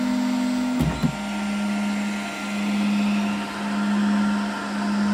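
Geeetech FDM 3D printer running a print: its stepper motors hum at a steady low pitch, breaking off and shifting briefly about half a second in as the print head changes moves, over the steady hiss of its cooling fans.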